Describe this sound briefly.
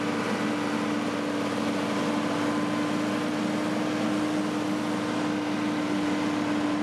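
Four-wheel-drive farm tractor's diesel engine running hard under steady load as it drags a weight-transfer pulling sledge.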